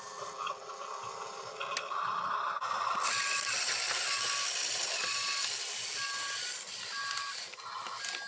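Huina RC dump truck: a steady motor whine as the tipper bed comes down, then the truck moves off with a whir of drive motor and gears while its sound module gives short two-tone reversing beeps about once a second.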